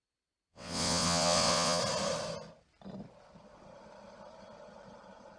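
A crocodile vocalising: a loud, rough, noisy sound lasting about two seconds, starting about a second in, then after a brief gap a quieter, longer sound of about three seconds.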